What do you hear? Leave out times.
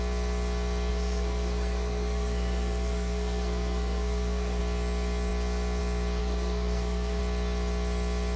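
Steady electrical hum with a buzzy stack of higher tones over a hiss, never changing in pitch or level.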